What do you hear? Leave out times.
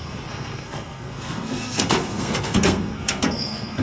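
Sheet metal being worked: several sharp metal clanks and a few short high squeaks over a steady shop rumble.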